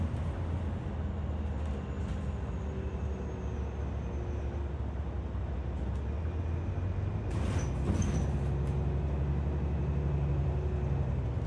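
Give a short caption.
City bus running, heard from inside the cabin.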